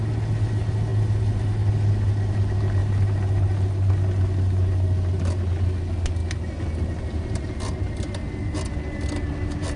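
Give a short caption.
Ride noise inside a Better.bike PEBL, an enclosed electric-assist pedal vehicle, on a wet road in the rain: a steady low hum with faint gliding whines.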